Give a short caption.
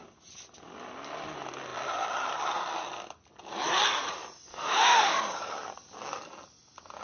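Small plastic wired remote-control toy car rolling and scraping on a gritty concrete floor: a rough scraping, rattling noise that stops and starts many times.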